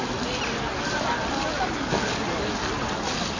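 Indistinct voices talking over steady outdoor wind and water noise.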